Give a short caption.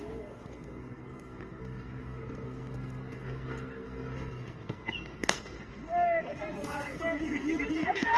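Players calling out across an open cricket field.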